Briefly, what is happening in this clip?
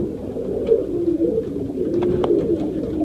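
A flock of Serbian highflyer pigeons cooing continuously, several birds' low, rolling coos overlapping, with a few faint light taps among them.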